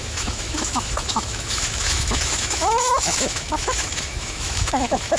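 A small flock of backyard hens (Wyandottes and Brahmas) clucking softly as they forage, with short calls scattered throughout, a longer rising call about two and a half seconds in and a cluster of clucks near the end. Dry leaves crackle under their scratching feet.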